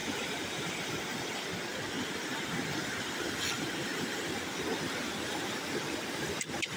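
Fast mountain river rushing over boulders in a steady, even rush of water. A few sharp clicks come near the end.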